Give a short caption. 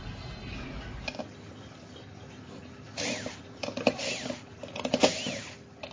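Cordless drill driving screws into wood: four short runs of the motor, each whining up and back down in pitch. Before them, a few sharp knocks of wood being handled.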